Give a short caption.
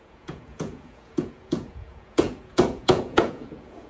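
Hammer driving nails into a particleboard headboard panel.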